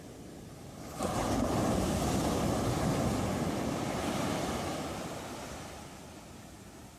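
A sea wave breaking on the beach. The surf builds and crashes suddenly just under one and a half seconds in, then the wash runs up the shore and slowly fades.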